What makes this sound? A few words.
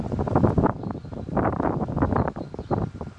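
wind noise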